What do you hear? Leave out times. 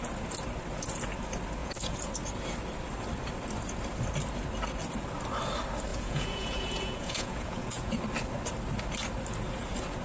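Close-miked eating sounds: wet chewing, lip smacks and slurps of someone eating noodles.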